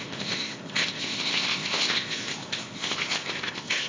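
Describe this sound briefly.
Parcel packaging crinkling and rustling as it is torn and pulled open by hand, with irregular crackles.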